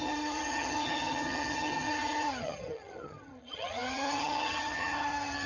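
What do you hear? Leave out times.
Handheld leaf blower running flat out with a steady whine.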